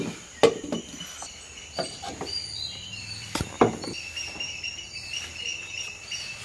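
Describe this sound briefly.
Steady chirring of insects with bird calls, a tropical garden chorus, broken by a few sharp knocks.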